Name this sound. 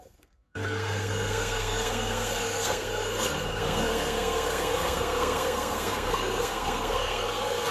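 drill press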